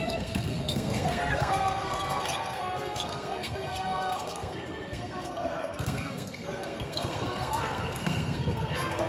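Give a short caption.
Indoor volleyball in a large echoing sports hall: balls thud against hands and the wooden floor over a constant background of bouncing and players' voices.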